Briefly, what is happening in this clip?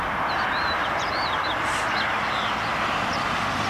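Steady drone of a distant engine with a low hum, with small birds chirping on and off above it.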